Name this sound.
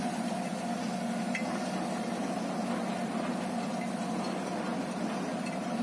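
drilling rig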